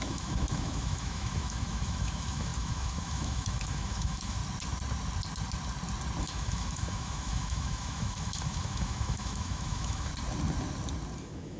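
Log fire burning in a fireplace, crackling with scattered sharp pops over a low, steady rumble of the flames.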